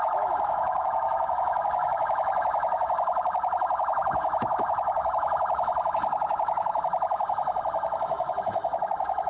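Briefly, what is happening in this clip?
A loud, steady alarm-like buzzing tone that continues without a break.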